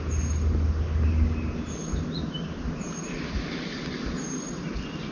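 Bird calling from the wooded bank: a short, high, slightly falling note repeated about every second and a bit, with softer chirps between. A low rumble sits under the first second and a half.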